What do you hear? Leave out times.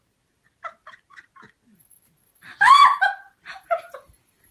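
A person laughing in high-pitched giggles, in two main bursts.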